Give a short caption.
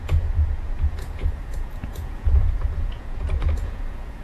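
Scattered, irregular clicks of a computer mouse and keyboard.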